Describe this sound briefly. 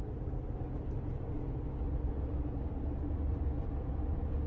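Steady low road and engine rumble heard inside a moving car's cabin.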